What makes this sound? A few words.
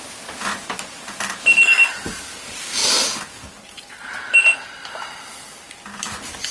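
alarm clock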